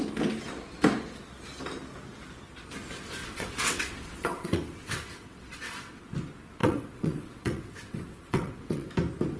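Irregular knocks, clicks and rattles of tools and equipment being handled and set down, with a louder burst near the end.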